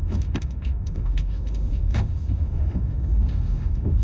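Manual-transmission car heard from inside the cabin while driving: a steady low rumble of engine and road noise with a few faint clicks.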